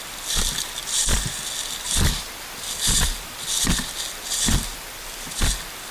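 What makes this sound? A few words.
footsteps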